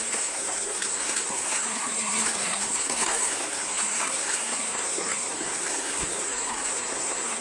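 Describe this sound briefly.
Small shallow stream rushing and splashing over rocks.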